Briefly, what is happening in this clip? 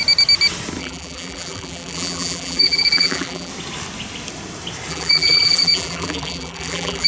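Handheld pinpointer probe beeping in rapid runs of short, same-pitched beeps as it closes on a metal target in the soil.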